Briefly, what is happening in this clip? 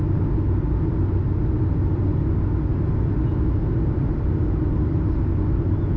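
Steady in-cabin noise of an Airbus A220 descending: the even drone of its Pratt & Whitney PW1500G geared turbofan engines and the rush of air past the fuselage, heard from a seat beside the engine, with a faint steady whine over the low hum.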